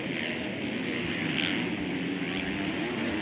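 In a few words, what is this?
motocross bike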